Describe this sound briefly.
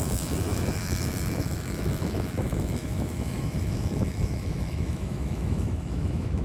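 Wind buffeting the microphone over the steady running of a vehicle engine while driving along a road.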